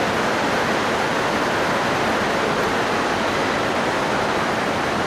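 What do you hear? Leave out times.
A steady, even rushing hiss that does not change, with no distinct events.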